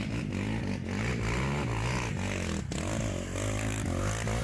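Off-road quad's engine revving hard and unevenly close by, the pitch rising and falling again and again as it claws up a steep muddy climb. A single sharp knock about two and a half seconds in.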